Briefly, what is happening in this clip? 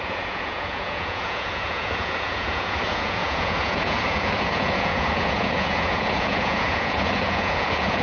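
Passenger express train passing close by.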